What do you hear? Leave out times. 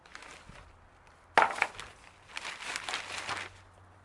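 Pieces of split firewood being stacked, wood knocking on wood.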